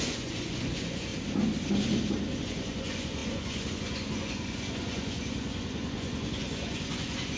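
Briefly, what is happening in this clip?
A motor or engine-driven machine running steadily at an even pace, with a fast regular pulse.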